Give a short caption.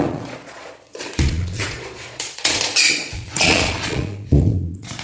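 A packing box being opened and a tub of peanut butter lifted out of it and set down on a table: about five sharp knocks and thuds, with scraping and rustling of the packaging between them.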